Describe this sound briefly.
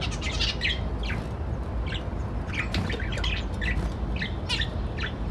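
Budgerigars and zebra finches chirping and calling.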